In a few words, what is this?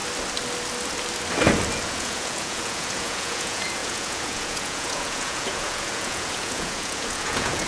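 rain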